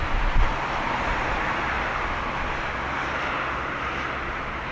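Distant jet engine noise from an approaching Airbus A320neo's Pratt & Whitney geared turbofans, a steady rushing hiss that builds slightly as the airliner descends on final approach. A gust of wind rumbles on the microphone about half a second in.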